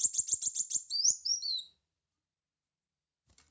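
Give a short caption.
Kolibri muncang sunbird singing.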